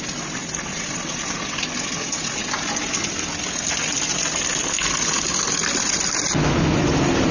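Small courtyard fountain splashing steadily, its thin water jet falling into a shallow basin. About six and a half seconds in it cuts abruptly to louder street traffic noise.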